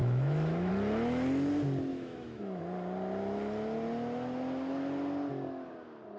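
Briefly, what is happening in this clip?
Car engine revving hard under the intro: a low, steady run.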